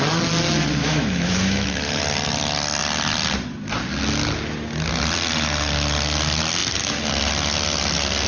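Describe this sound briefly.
Several four-cylinder demolition derby cars' engines revving hard at once, their pitch rising and falling over a steady din.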